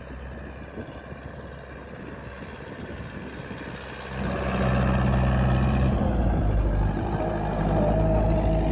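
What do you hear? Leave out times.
Massey Ferguson 275 tractor's diesel engine working under load as it pulls a disc harrow through the soil.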